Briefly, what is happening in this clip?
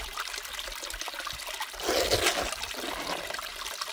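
Water trickling steadily down a small gold sluice box.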